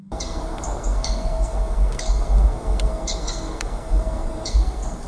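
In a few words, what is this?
bird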